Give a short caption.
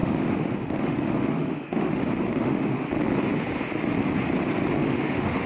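Aerial firework shells bursting in a dense, rapid barrage, the bangs overlapping into a near-continuous rumble and crackle.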